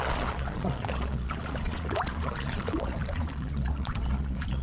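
River water lapping and splashing close to a camera at the waterline, with small bubbling splashes and droplets over a steady low rumble.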